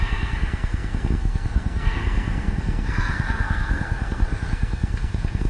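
Wind buffeting the microphone, a steady rough low rumble, with faint distant voices calling out now and then.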